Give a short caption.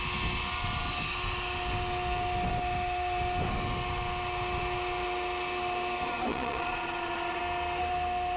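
Electric motor-driven shop machine running with a steady hum, with a few clanks and scrapes of metal against metal.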